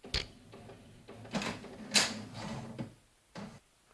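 Handling noise: a sharp knock, then a stretch of small clicks and rubbing, and one more short scrape near the end.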